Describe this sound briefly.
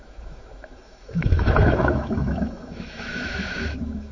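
Scuba diver breathing through a regulator underwater.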